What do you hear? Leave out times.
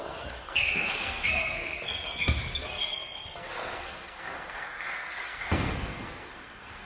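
Table tennis play in a large hall: the ball clicking and bouncing off the table and bats, with a few heavier thuds of players' feet and some faint voices.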